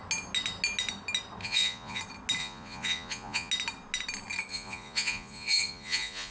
Soundscapes > Urban
small metal tubes brushed against concrete arrhythmically. A car also drives by. Recorded on a zoom h1n field recorder.